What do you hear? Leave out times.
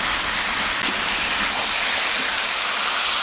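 Pork frying in a wok, a steady dense sizzle as the pieces are stirred with a wooden spatula. The sizzle drops away and comes back abruptly several times, with a few sharp clicks and knocks in the latter part.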